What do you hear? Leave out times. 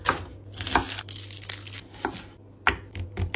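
A run of sharp taps and clicks from food preparation in a kitchen, as utensils, bottles and containers are handled on a countertop.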